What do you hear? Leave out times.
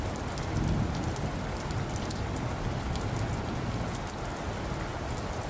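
Steady rain, an even hiss with fine patter of drops.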